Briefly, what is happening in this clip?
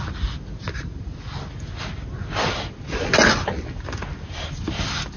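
Hollow milk-chocolate bunny being broken apart by hand and its yellow plastic toy capsule handled: scattered soft cracks, clicks and rustles.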